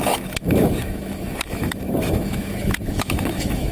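Boat engine running as a steady low rumble, with wind and rustling on the camera's microphone and several sharp clicks and knocks of the GoPro being handled and bumped.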